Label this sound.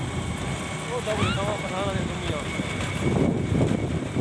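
wind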